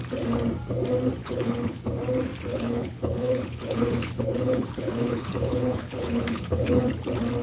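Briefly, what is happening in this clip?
Consul CWE13AB 13 kg top-load washing machine agitating a waterlogged comforter.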